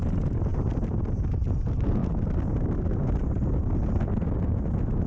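Steady wind rushing over the microphone of a touring motorcycle at road speed, with the motorcycle's running and road noise underneath.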